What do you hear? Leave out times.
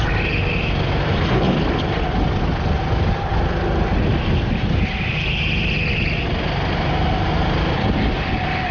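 Go-kart engine running hard while lapping, heard from onboard, its note wavering and easing off a few times before picking up again.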